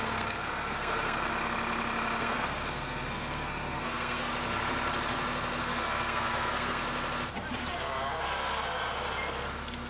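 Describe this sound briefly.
Backhoe engine running steadily while the bucket digs out a tree stump, its pitch shifting a few times as the hydraulics take load.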